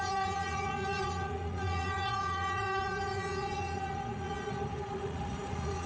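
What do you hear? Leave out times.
PNR 900 Class diesel locomotive's horn sounding one long unbroken blast at a steady pitch, over a low engine rumble.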